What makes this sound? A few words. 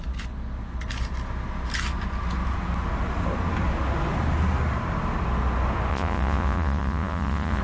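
traffic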